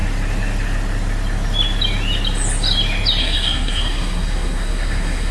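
Birds chirping over a steady low rumble. The chirps cluster from about one and a half to three seconds in, and the rumble is the loudest part throughout.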